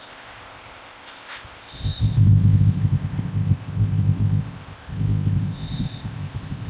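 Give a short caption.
Steady high-pitched drone of insects.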